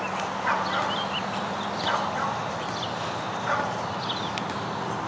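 Small birds calling with short chirps, one every second or so, over a steady background hiss.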